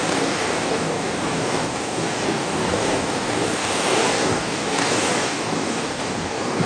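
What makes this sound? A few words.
rushing noise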